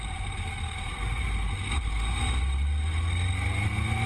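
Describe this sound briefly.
Motorcycle engine heard from an onboard camera.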